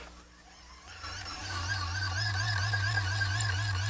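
Hand-cranked high-voltage insulation tester's generator running. It starts about a second in as a steady low hum with a higher whine that wavers slightly in pitch as the crank is turned, while it puts out about 540 volts at very little current.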